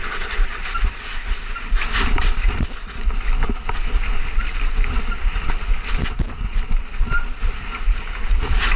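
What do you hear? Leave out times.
Trek Rumblefish Pro full-suspension mountain bike ridden fast down a dirt singletrack: a steady low rumble of tyres and wind buffeting the chest-mounted microphone, with sharp knocks and rattles as the bike hits bumps.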